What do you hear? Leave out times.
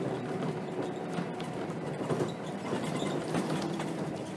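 Cab noise of a Scania K270 city bus under way: its diesel engine and drivetrain running with a steady rumble and a whine that rises and falls several times with the bus's speed, plus an occasional knock from the cab.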